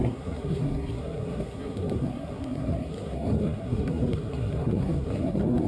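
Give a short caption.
Wind buffeting the microphone of a camera mounted on a moving bicycle's handlebar, a steady low rumble mixed with tyre noise on asphalt.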